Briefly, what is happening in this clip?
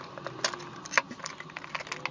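Irregular small clicks and rattles of metal hardware as the metal enclosure, circuit board and parts of a guitar effects pedal are handled during disassembly.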